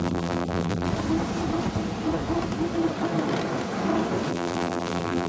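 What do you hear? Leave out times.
Steady rushing noise of a husky-drawn dog sled on the move: runners sliding over snow, with wind buffeting the microphone.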